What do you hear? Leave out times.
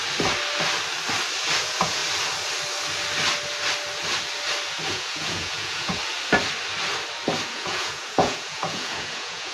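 Shredded shark meat and onion masala sizzling in a non-stick kadai while a wooden spatula stirs it, scraping and tapping against the pan.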